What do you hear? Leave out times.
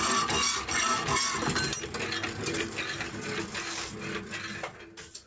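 Horizontal metal-cutting bandsaw running.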